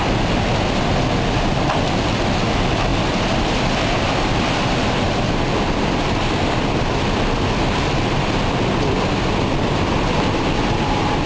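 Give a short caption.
Hurricane-force wind with driving rain, a loud steady rushing noise that keeps on without a break, with wind buffeting the microphone.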